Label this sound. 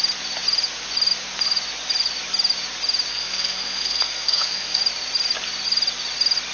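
cricket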